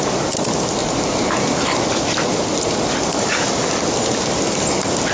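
Steady outdoor hiss with scattered light crunches and clicks, from dogs moving through deep snow.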